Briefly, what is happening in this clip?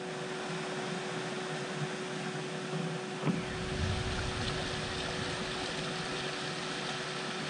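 Steady rushing of a shallow forest stream flowing over rocks.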